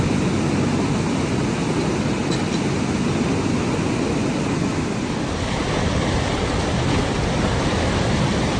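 Fast-flowing river rushing steadily over rocks as white water, with one short light click a little under two and a half seconds in.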